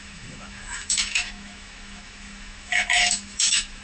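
Hand tools clinking and tapping against metal motorcycle parts while Allen bolts and a bracket are worked loose. There are a few separate sharp clicks, a cluster of them about two and a half seconds in and the loudest just before the end, over a faint steady hum.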